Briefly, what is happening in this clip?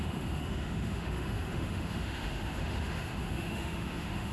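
Combine harvester running steadily as it cuts wheat, a steady engine hum with a high whine from the machine. Heavy wind buffets the microphone throughout.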